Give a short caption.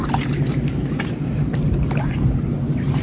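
Soft splashing and trickling of shallow seawater as someone wades through it, with a few small clicks, over a steady low hum.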